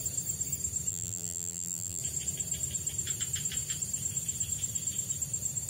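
Insects, crickets by the sound, chirping in a steady, rapid, high-pitched pulse, with a brief faint flurry of quicker chirps about halfway through.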